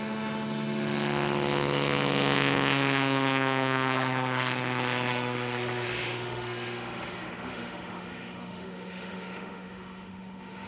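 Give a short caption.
Percival EP.9 single-engine propeller aircraft, with a Lycoming flat-six piston engine, flying display passes.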